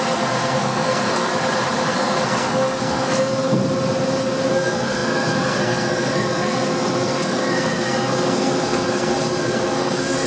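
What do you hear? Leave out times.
Mori Seiki SL8-C CNC slant-bed lathe running: a steady mechanical hum and hiss with several whining tones that shift slightly in pitch as the tool turret and carriage move.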